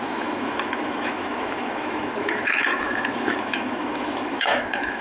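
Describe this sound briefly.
Metal spoon stirring thick gram-flour (besan) dhokla batter in a stainless steel bowl, with a few clinks of the spoon against the bowl.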